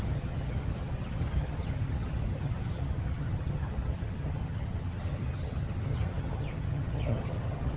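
Park ambience: birds giving many short high chirps and a few quick falling whistles, over a steady low rumble.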